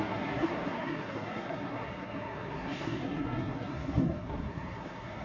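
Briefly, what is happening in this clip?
Siemens ACS-64 electric locomotive running by with its coaches: a steady electric whine over rolling wheel-and-rail noise that slowly fades.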